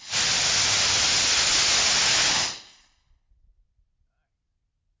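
Sugar rocket motor burning flexi fuel (potassium nitrate, powdered sugar and corn syrup) on a static ground test stand: a loud, steady hiss that starts sharply, holds for a little over two seconds, then tails off. A clean, full burn, a really great ground test.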